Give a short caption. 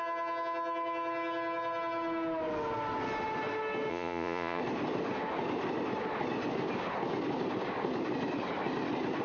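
WDP4 diesel locomotive's horn sounding one long steady chord.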